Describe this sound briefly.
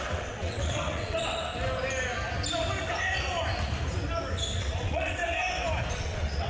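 Basketball being dribbled and bouncing on a hardwood gym floor, frequent short knocks, with players' voices calling out in the background and the echo of a large gymnasium.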